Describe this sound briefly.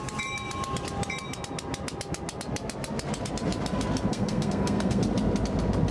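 A truck engine rumbles past.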